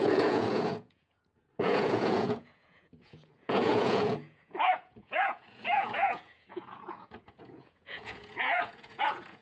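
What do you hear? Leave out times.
An American Staffordshire terrier puppy growling, yipping and barking as it tussles with a metal snow shovel.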